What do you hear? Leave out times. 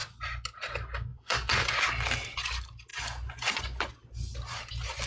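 Plastic pry tool run along the seam of a laptop's bottom cover, scraping, with scattered sharp clicks and snaps as the cover is worked loose.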